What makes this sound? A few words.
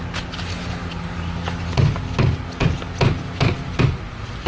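knocking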